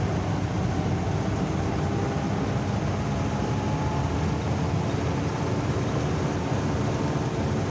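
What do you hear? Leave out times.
Władimirec T-25 tractor's two-cylinder air-cooled diesel engine running steadily under working load, heard from the driver's seat, while it drives a reaper cutting wheat.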